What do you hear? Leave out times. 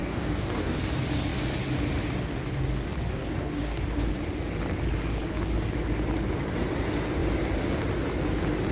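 Steady city street noise in the rain: a low, even hum of traffic with the wet hiss of rain-soaked streets.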